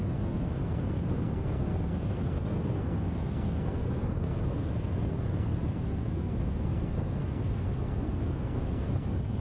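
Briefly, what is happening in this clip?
Steady wind rush on the microphone of a moving Harley-Davidson XL1200R Sportster, with the bike's 1200 cc V-twin engine running evenly underneath.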